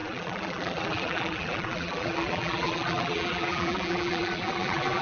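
Boeing 777X's GE9X turbofan engines running at taxi power as the jet rolls by: a steady jet whine and rumble with a held tone, growing slightly louder.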